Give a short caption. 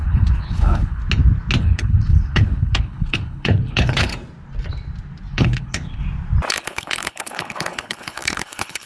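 Hammer striking a screwdriver held against the staked collar of a car's front axle nut.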